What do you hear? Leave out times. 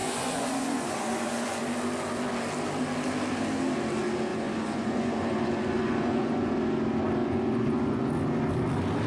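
Drag racing cars launching and accelerating hard down the strip, their engine notes climbing in pitch as they pull away.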